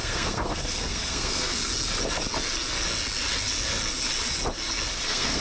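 Mountain bike riding fast down a dirt trail: tyres rumbling over dirt and leaves under heavy wind noise on the microphone. A few sharp knocks come as the bike hits bumps.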